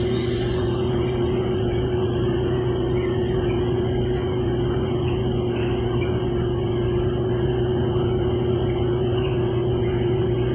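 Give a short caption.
Steady chorus of crickets chirping, a constant high trill, over a faint low hum.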